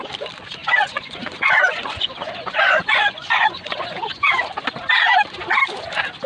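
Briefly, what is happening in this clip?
Backyard chickens.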